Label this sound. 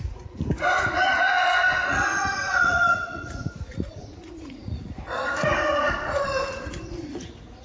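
rooster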